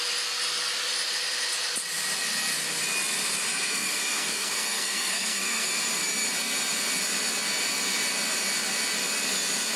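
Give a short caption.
Angle grinder cutting through a quarter-inch steel bolt.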